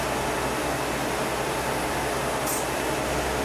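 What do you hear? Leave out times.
A steady low hum of equipment in a small treatment room, broken by a few short knocks and clicks as the gel bottle and laser handpiece are handled.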